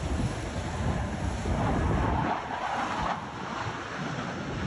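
Jet engine noise from a formation of four Boeing F/A-18 Super Hornets flying past, swelling about two seconds in and easing off a little over a second later, mixed with wind on the microphone and surf.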